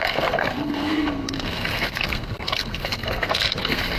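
Pebbles and gravel clicking and rattling as a gloved hand sorts through them in a plastic sifting pan. The clicks come in quick, irregular runs, loudest at the start.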